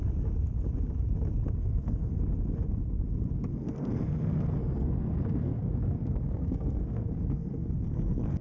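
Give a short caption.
Ice boat running at speed: its runners rumble and scrape over the lake ice, mixed with wind buffeting the boat-mounted microphone.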